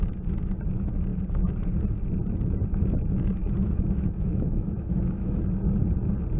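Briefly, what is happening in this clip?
Steady low rumble of wind buffeting and road vibration on a bicycle-mounted camera's microphone as the bike climbs a steep lane slowly.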